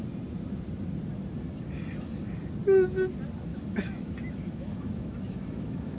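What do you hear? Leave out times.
Steady low rumble of airliner cabin noise, even throughout.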